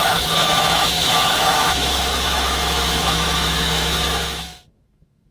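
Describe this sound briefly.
Belt grinder running with a small aluminium part pressed against its abrasive belt.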